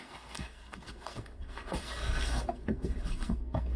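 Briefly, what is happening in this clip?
Foam and bubble-wrap packaging handled and pulled open to unbox a round mirror tray.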